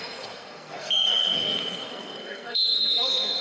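Basketball court sounds in a gym: two sudden ringing tones about a second and a half apart, each fading over a second or so, the second slightly higher, with players' voices in the hall.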